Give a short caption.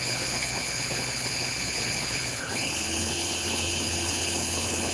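Electric mini chopper motor grinding ladyfinger biscuits into fine crumbs, running in three long bursts with two short breaks. A few light clicks of the bowl and lid come first.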